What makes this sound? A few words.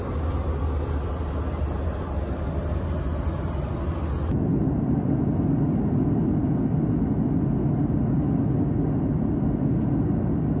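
airliner cabin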